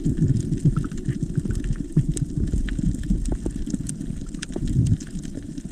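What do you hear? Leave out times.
Underwater ambience on a reef.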